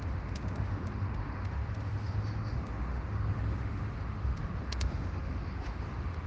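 Steady rain, with scattered sharp ticks and a few short high chirps about two seconds in.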